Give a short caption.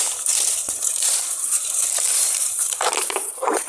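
Dry, leafless branches and twigs scraping and crackling against the body and arm of someone pushing through thick scrub on foot.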